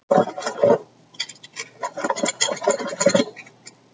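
Small plastic toys being handled by hand: irregular scratchy clicks and rattles of plastic against plastic, in two bunches with a short pause between.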